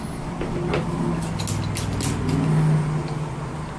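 Metal and plastic parts of a Graco Fusion AP spray foam gun being handled and fitted together by hand: a sharp click at the start, then several lighter clicks and taps, over a low steady hum.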